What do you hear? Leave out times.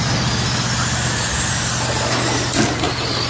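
Electric radio-controlled short-course trucks running laps on a dirt oval, their motors giving a high whine that rises and falls as they pass.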